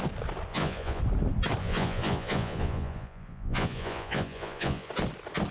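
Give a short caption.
Springfield Armory Hellion bullpup rifle with a 20-inch barrel firing 5.56 NATO in fast semi-automatic fire.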